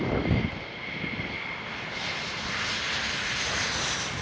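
Four turbofan jet engines of a C-17 Globemaster III transport flying low overhead: a steady rushing hiss with a thin steady whine, swelling and getting brighter about two seconds in. Wind buffets the microphone at the start.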